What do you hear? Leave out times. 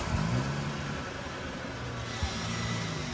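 A car engine starts with a sudden burst, rises in pitch and settles into a steady run.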